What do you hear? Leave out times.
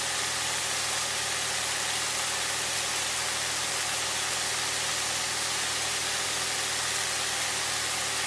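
Cessna light aircraft's piston engine and propeller droning steadily in level cruise, heard inside the cockpit under an even hiss.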